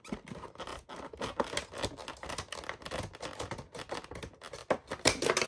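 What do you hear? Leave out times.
A clear plastic blister pack being handled, with short rustles and scrapes.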